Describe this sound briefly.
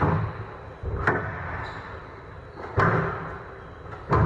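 Squash rally.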